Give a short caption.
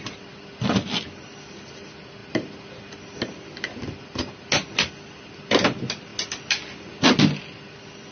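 Irregular clicks, taps and knocks from a circuit board and tools being handled on an amplifier's metal heatsink.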